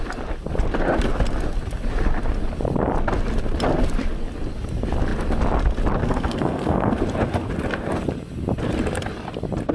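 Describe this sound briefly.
Rocky Mountain Altitude mountain bike descending a dirt singletrack: tyres rumbling over dirt and roots, with a steady run of knocks and rattles from the chain, suspension and frame over the bumps.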